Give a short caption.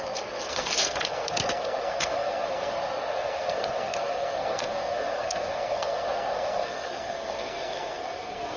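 Vinyl wrap film being stretched and smoothed with a squeegee over a golf cart's plastic body panel.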